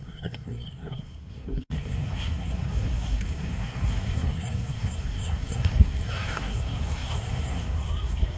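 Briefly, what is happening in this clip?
Outdoor rural ambience: birds give short warbling calls over a rapid high chirping and a steady low rumble.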